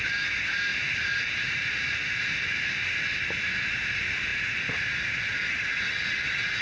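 A chorus of cicadas making a dense, high-pitched buzzing drone. It pulses in a quick rhythm for about the first second, then holds steady.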